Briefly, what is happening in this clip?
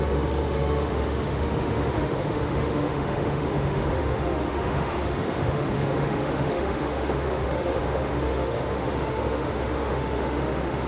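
A 3-ton Bard wall-mounted heat pump running steadily in cooling mode: a constant low hum from the compressor, with the fan blowing through the unit.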